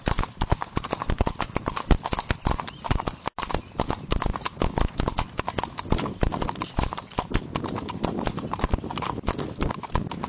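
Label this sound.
horse hooves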